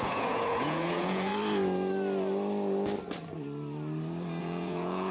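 Rally car engine at high revs as the car passes, its pitch climbing about a second in and holding. There are two sharp bangs about three seconds in, and the revs then drop.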